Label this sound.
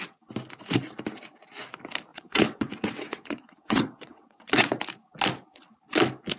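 slime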